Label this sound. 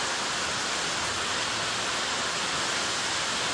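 flowing water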